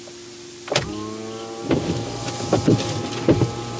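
Renault Scenic 3's windscreen washer pump and wiper motor running: a faint steady electric whine starts with a click about a second in, with a few light knocks as the wipers sweep the wet glass.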